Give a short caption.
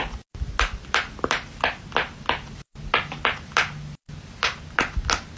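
Silicone Pop It fidget toy.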